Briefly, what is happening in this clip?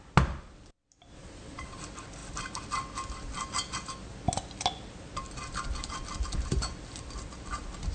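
A spatula stirs a wet batter of grated zucchini and potato in a glass bowl: soft squelches with light taps and scrapes against the glass.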